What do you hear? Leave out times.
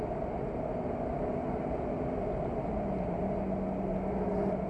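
Car engine heard from inside the cabin while driving at speed on a track, under steady road and wind noise.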